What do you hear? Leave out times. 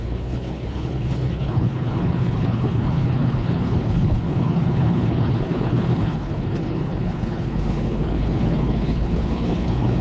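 Car driving.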